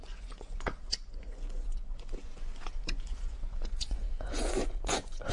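Crunching and chewing as a large cooked red prawn is bitten and its shell broken apart: many sharp shell clicks, with two longer, louder crunches near the end.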